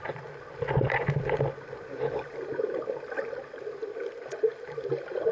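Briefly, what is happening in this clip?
Muffled water sloshing and gurgling heard through a submerged action camera's housing, swelling and fading irregularly.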